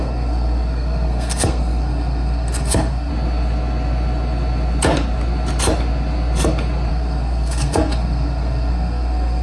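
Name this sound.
woodworking tools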